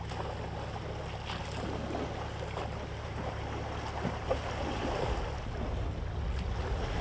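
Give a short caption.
Steady low drone of a boat engine under a rushing wash of wind and sea.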